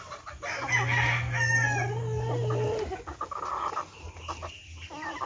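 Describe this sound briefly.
A flock of heritage chickens clucking as they feed.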